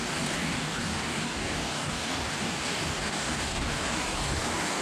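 Steady rushing noise with an uneven low rumble beneath it, of the kind made by wind or running water outdoors.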